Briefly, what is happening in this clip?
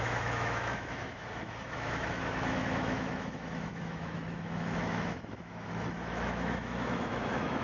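Big-rig trucks running past at parade pace, their diesel engines a steady low drone.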